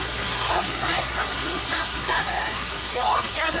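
Steady low rumble of an idling vehicle engine, with several people talking in the background.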